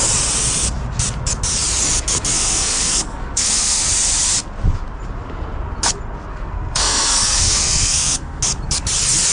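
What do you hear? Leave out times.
Airless paint sprayer gun spraying paint onto a building wall, a loud high hiss that starts and stops with the trigger.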